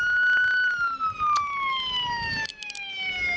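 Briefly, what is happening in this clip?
Police siren on wail, its pitch rising quickly, holding briefly.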